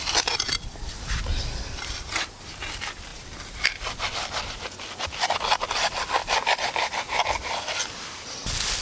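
A wooden board and hands scraping, rubbing and patting a slab of wet clay smooth, in a run of short, uneven strokes. Near the end, dry twigs and leaves rustle as hands pile them for a fire, with wind on the microphone.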